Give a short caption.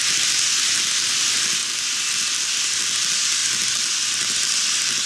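TOMIX N-gauge model trains, an Odakyu 50000 VSE Romancecar and a 4000 series, running on superelevated track.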